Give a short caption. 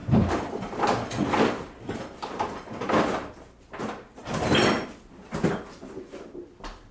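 Rummaging: an irregular string of knocks, scrapes and rustles as things are moved about and dug through.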